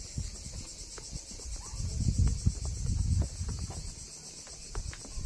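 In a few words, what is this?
insects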